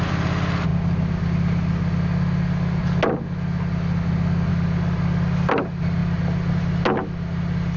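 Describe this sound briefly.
An engine running steadily throughout.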